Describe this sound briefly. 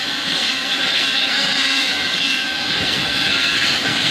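Intermodal freight cars rolling past at speed: a steady rumble of steel wheels on rail with a high wheel squeal running through it.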